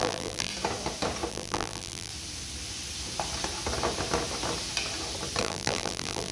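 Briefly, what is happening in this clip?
Thick mushroom cream sauce bubbling and sizzling in a steel pan while a metal ladle stirs it, clicking and scraping against the pan.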